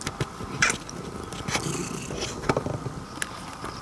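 A cat purring, with scattered rustles and light clicks as it moves, the sharpest click about a second in.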